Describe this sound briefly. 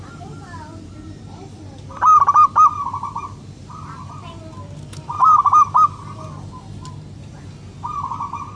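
Zebra dove (perkutut) cooing.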